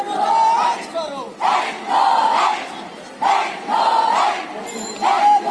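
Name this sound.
crowd voices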